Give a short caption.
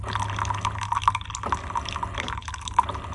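Drip coffee maker trickling freshly brewed coffee in a thin stream into a stainless steel travel mug: a steady patter of drips and splashing on the coffee's surface, with a low hum underneath.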